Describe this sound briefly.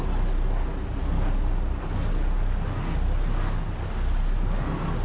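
A boat engine idling with a steady low hum.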